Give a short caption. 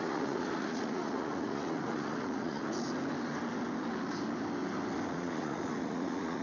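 A pack of BriSCA F1 stock cars' V8 engines racing together, a loud, steady mass of engine noise whose pitch wavers up and down as the cars lap the track.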